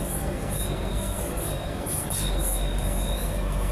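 Chalk scratching on a blackboard in a run of short strokes as letters are written, with an on-off thin high squeak. Under it runs a loud, steady low rumble that swells in the second half.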